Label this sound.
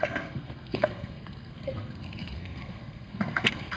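splashing water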